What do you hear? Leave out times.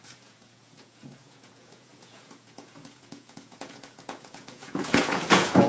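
A kitten pouncing at a plastic shower curtain: light scattered taps and scrabbles.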